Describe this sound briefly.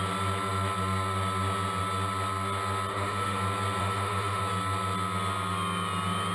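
DJI Phantom 1 quadcopter's electric motors and propellers running steadily in a hover, a loud whine of several steady tones heard from the GoPro mounted on the drone itself.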